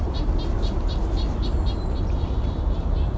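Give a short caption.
Outdoor ambience.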